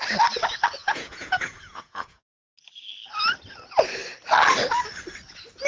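People laughing hard and breathlessly, wheezing in bursts, with a short pause about halfway through and a few high, squeaky rising notes just after it.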